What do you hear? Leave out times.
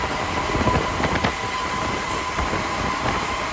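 Alstom NS-16 rubber-tyred metro train running at speed through a tunnel, heard from inside the car: a steady rumble and rush of running noise with a steady whine, and occasional knocks.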